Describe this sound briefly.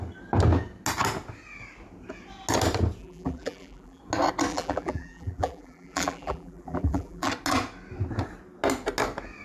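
Irregular metal clinks and knocks of a ring spanner turning the bolts on a washing machine drum's spider flange, with the spanner knocking against the flange.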